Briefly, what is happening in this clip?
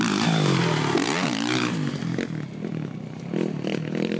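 Suzuki RM-Z single-cylinder four-stroke motocross bike revving hard on a dirt track, its engine note climbing and dropping repeatedly through the gears.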